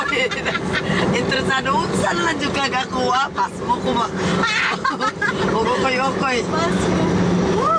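People talking inside a moving car's cabin, over the steady low hum of the engine and road.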